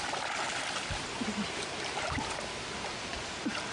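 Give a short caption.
Water trickling and splashing.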